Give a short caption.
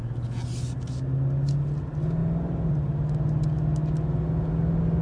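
2000 Mercedes-Benz CL500's 5.0-litre V8 heard from inside the cabin while driving.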